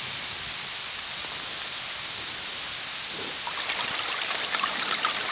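Steady hiss of water that becomes a busier, slightly louder patter of many small ticks and trickles about three and a half seconds in.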